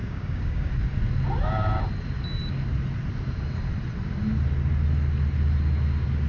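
Minn Kota Riptide 80-lb-thrust electric trolling motor running, a low steady hum that grows stronger about four and a half seconds in as it pushes the unmanned boat away from the dock.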